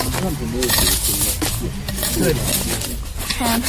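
Indistinct talking voices throughout, with a few short clicks or scrapes between them.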